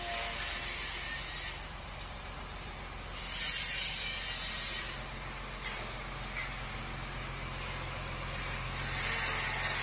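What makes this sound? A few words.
truck crane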